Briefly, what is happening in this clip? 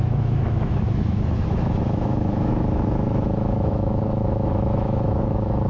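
Kawasaki Versys 650 parallel-twin engine running at road speed, its pitch rising and falling several times as the throttle is worked through the bends, with wind rumble on the microphone.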